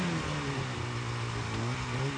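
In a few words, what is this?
snowmobile engine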